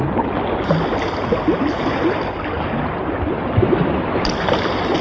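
Steady wash of moving water.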